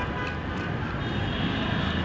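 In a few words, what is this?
vehicle horn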